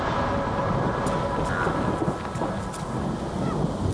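Low rumble of thunder, rolling on without a break.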